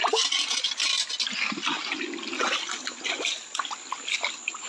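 Water splashing and pouring onto a gold pan to rinse its black-sand concentrate, with scattered small clicks and patters throughout.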